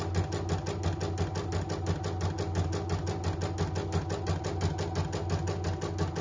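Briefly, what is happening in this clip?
CNY portable embroidery machine stitching at a steady speed, its needle bar giving a fast, even clatter with no pauses. It is the test run of a machine that had been completely dead and now works.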